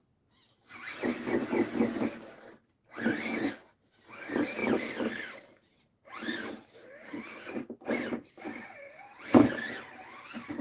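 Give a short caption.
RGT Bowler 1/10 RC crawler's electric motor and gearbox whining in short bursts of throttle, with tyres and chassis scraping on wood.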